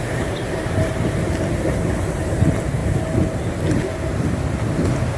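Wind rumbling on the microphone, rising and falling in gusts, with a faint steady hum underneath and one sharp click near the end.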